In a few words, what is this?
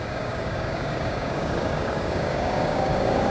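motorcycle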